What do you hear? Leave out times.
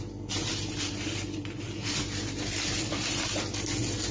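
Rim of an upturned drinking glass pressed and twisted through rolled-out doughnut dough onto a floured countertop: a scraping rub in three bursts of quick strokes, with a few sharp knocks in between.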